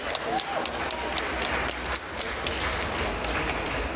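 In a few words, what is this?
crowd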